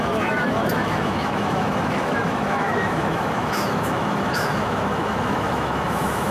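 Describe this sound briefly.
Inside the cab of a 2006 IC CE school bus, its International DT466 turbocharged inline-six diesel runs steadily as the bus rolls slowly.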